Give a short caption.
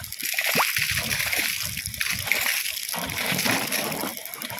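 Water from the outlets of a compressor-driven bore-well pump gushing out of two plastic pipes and splashing onto bare soil.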